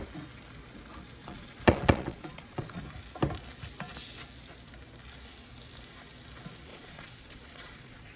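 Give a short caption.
Steak strips and eggs frying in butter in an electric skillet, with a steady sizzle. Four runs of rapid taps and scrapes as a plastic spatula chops and stirs against the pan.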